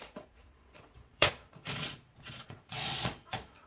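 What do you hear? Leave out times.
Remington Portable manual typewriter being typed on.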